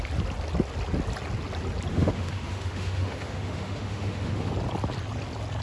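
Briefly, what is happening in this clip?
Wind rumbling on the microphone over the wash and slosh of shallow river water.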